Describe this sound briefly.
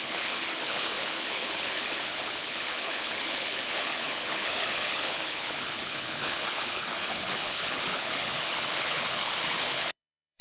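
A 600-bar wet abrasive blasting jet spraying onto painted steel and stripping the paint: a loud, steady hiss.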